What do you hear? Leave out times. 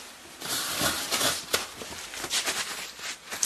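Handling noise: irregular rustling and light clicks and knocks as the camera is picked up and moved, with a few footsteps.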